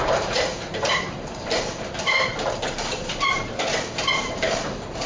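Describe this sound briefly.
Myon humanoid robot walking backwards.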